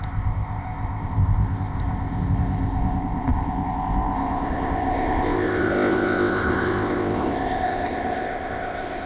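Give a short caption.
Engine of a high-pressure drain jetting unit running steadily, with water jetting from the hose in a blocked culvert.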